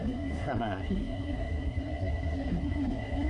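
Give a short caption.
London Overground Class 378 electric train pulling out past the platform. Its traction motors give a steady whine that slowly rises in pitch, and its wheels click repeatedly over the rail joints.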